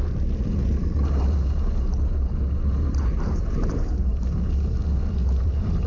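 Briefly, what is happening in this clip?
Wind buffeting the microphone of a handlebar-mounted camera on a gravel bike moving at about 20 mph, a steady low rumble. Under it, the gravel bike's tyres hiss and crackle over a wet, gritty gravel path.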